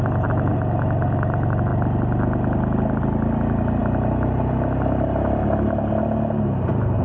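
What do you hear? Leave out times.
Royal Enfield Scram 411's single-cylinder engine running steadily while the motorcycle is ridden along the road.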